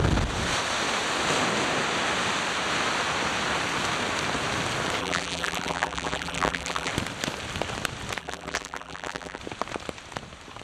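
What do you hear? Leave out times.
Quarry production blast.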